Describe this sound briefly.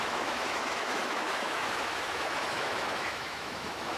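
Small lake waves washing onto a sandy beach.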